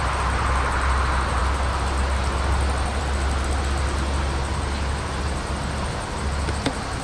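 Steady outdoor background noise with a low rumble, which drops away about six and a half seconds in.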